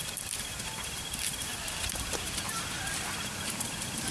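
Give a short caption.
A horse's hoofbeats on sand arena footing as it trots.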